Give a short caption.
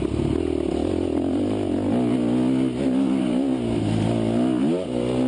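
Husqvarna dirt bike engine running under load on a trail ride, its revs rising and falling with the throttle.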